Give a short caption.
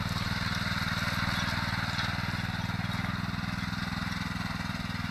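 Datsu motor tiller's small engine running steadily as the machine tills the soil.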